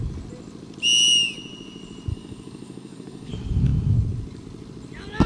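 A single steady, high whistle blast lasting about half a second, about a second in. Around it are two low rumbling swells over a steady low hum.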